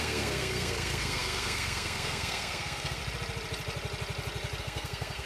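Yamaha Fino 125 scooter's single-cylinder engine and CVT running, rising and falling briefly near the start, then idling with an even pulsing beat. This is the noisy CVT the owner is chasing.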